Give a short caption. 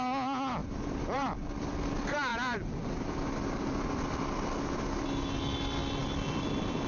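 Yamaha motorcycle at steady highway speed: heavy wind rush over the helmet-camera microphone, with the engine holding one steady note and a few brief whooshes.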